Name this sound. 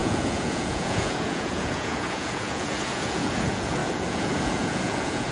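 ocean waves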